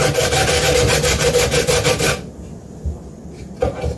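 A lemon being zested on a fine metal grater with a catch drawer: the peel is rubbed quickly back and forth in a rhythmic rasp of about seven strokes a second. The rasping stops after about two seconds, and a couple of light knocks follow as the grater is handled.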